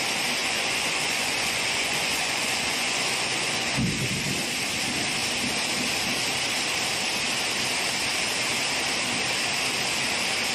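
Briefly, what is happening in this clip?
Heavy rain falling steadily on a vegetable garden, pattering on leaves, plastic pots and puddled ground.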